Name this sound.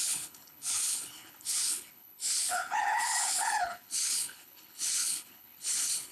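rooster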